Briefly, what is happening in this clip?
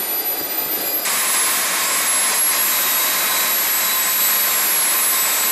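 Small RC model jet turbine starting up.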